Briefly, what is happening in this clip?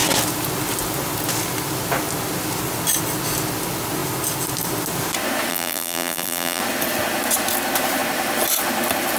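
Kitchen prep sounds of raw chicken tenderloins being handled and seasoned.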